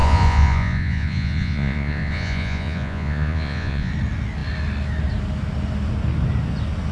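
A flock of seabirds calling, many short harsh calls overlapping, over a low steady rumble.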